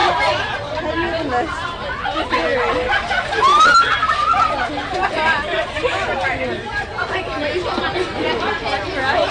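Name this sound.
crowd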